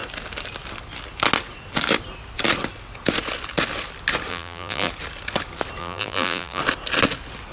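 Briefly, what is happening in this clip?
Plastic bag of black mulch crinkling and rustling as it is handled.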